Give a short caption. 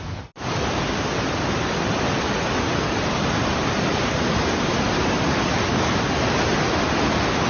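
Snowmelt river rushing over a waterfall and white-water rapids: a steady, loud rush of water.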